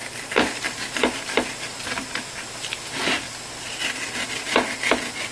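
Fillet knife knocking and scraping on a cutting board as it saws the skin off a pike fillet: about five sharp knocks, the loudest about half a second in and near the end, with a short scraping rasp in between.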